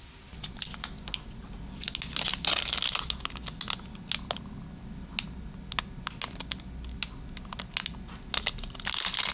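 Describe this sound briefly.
Plastic foil-lined wrapper of a Black Thunder chocolate bar being torn open and crinkled by hand, in three spells of crackling.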